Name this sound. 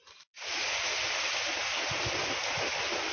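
rain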